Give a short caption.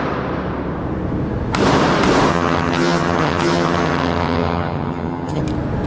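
Pistol gunshots with long echoing tails.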